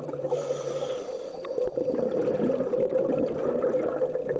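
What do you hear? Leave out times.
Underwater ambience on a scuba dive.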